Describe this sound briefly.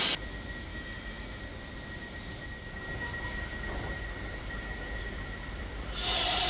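Italo high-speed train (Alstom AGV 575) at the platform.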